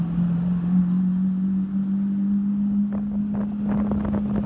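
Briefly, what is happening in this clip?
Lamborghini supercar engine running at low, fairly steady revs.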